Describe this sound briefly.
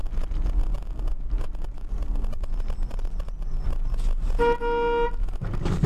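Dashcam recording of a car in traffic.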